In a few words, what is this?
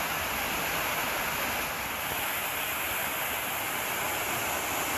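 waterfall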